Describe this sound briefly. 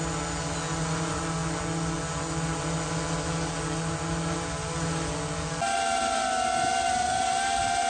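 DJI Avata 2 FPV drone hovering, its propellers giving a steady high whine over a lower hum.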